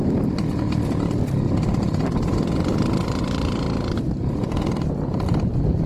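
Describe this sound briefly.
Moped engine running steadily on the move, under heavy low wind rumble on the microphone.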